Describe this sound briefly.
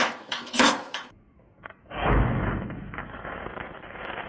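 Flint fire-starter rod scraped again and again with a metal striker to throw sparks onto toilet paper: a run of short rasping scrapes and sharp clicks, needing many strikes before the paper catches.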